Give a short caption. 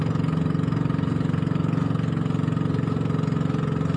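Engine of a small outrigger fishing boat (bangka) running steadily under way, a constant drone that neither rises nor falls.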